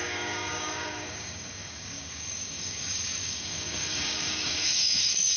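Freight cars rolling past on the rails with a steady low rumble. A distant locomotive horn holds a chord and fades out about one and a half seconds in. A high-pitched wheel squeal then builds, loudest in the last second and a half.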